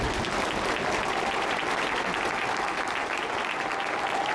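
A crowd of football supporters in the stands applauding. Many hands clap densely, building up over the first second and then holding steady.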